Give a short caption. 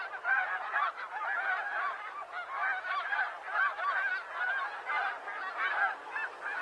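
A large flock of snow geese calling, a dense, unbroken chorus of many overlapping honks.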